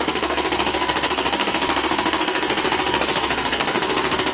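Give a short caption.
Jackhammer running loudly at close range. It stops and starts in short runs.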